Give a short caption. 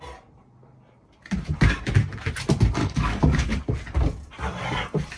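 Two Akita dogs play-wrestling on a wooden floor: paws scrabbling and thumping, with dog panting.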